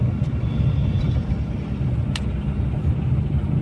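Steady low rumble of a car heard from inside the cabin, the drone of engine and road noise of a moving car. A single short click about two and a half seconds in.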